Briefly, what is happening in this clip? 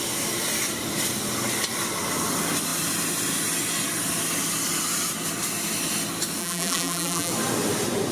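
Kärcher industrial wet-and-dry vacuum cleaner running steadily, its hose nozzle sucking up cooling oil and metal swarf together. A steady rushing noise.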